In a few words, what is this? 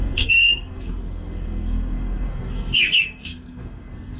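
thrush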